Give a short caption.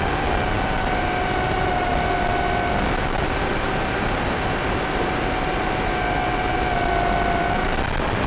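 FPV quadcopter's motors and propellers whining steadily under heavy hiss, as heard over the analog video feed. The pitch drifts a little.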